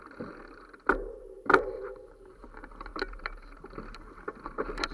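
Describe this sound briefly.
Movement noise of a camera carried fast along a forest dirt path.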